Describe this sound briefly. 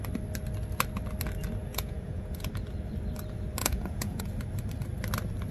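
Oak and charcoal fire burning in the open firebox of an offset barrel smoker, crackling with irregular sharp pops and ticks.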